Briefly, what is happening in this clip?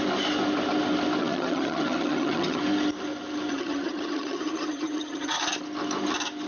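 Electric drill running with a small twist bit, drilling out a broken-off brass screw stuck in a kWh meter's brass terminal. A steady motor hum runs throughout.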